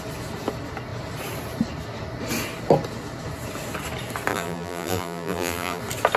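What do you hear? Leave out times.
Plastic shop vac motor housing parts being handled and fitted together: scattered clicks and light knocks.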